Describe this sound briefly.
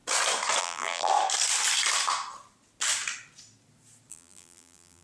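Small plastic toy pieces being handled and set down on a hard surface: a short clack.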